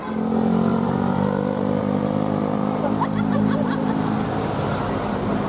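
Large coach's diesel engine running loud and steady as the bus passes close by: a low hum with overtones that sets in just after the start.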